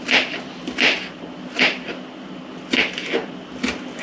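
Kitchen knife chopping onion on a plastic cutting board. There are four sharp knocks in the first three seconds, then several lighter, quicker taps.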